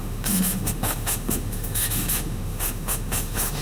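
Marker pen writing on a paper flip chart: a run of faint, short strokes as a word is written out in capital letters.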